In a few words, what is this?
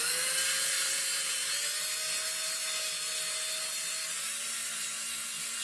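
drill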